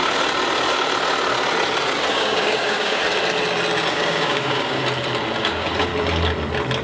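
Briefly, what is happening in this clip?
Mill-drill running an end mill in a Jacob's chuck, cutting a polypropylene block with a steady, dense whirr.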